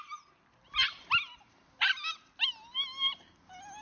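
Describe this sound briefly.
Puppies yapping and squealing during rough play with an adult dog.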